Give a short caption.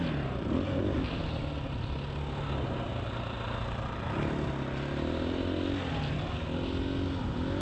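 2018 KTM 500 EXC-F's single-cylinder four-stroke engine running as the bike is ridden along a dirt trail, its pitch rising and falling with throttle and gear changes.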